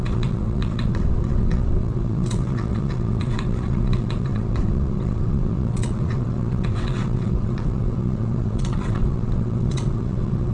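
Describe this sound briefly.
Irregular, scattered clicks of a computer mouse and keyboard, single clicks and short runs, over a steady low hum.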